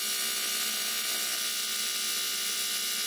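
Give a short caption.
AC TIG welding arc on a cast aluminium wheel at 150 amps.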